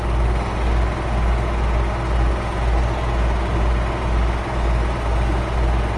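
Super 8 film projector running: a steady low mechanical hum that throbs about twice a second, under an even hiss.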